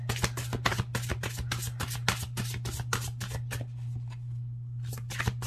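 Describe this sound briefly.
A deck of divination cards being shuffled by hand.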